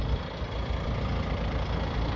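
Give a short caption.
Renault G300 fire truck's diesel engine idling steadily.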